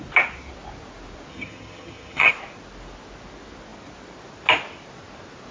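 Three short, sharp clicks at uneven intervals of about two seconds, with near silence between them.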